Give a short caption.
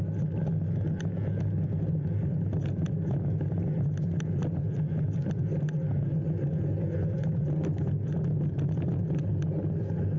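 Steady vehicle running noise, a low drone that holds even throughout, with frequent small rattles and clicks.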